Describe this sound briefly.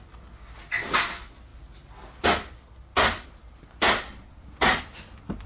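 Footsteps going down a flight of stairs.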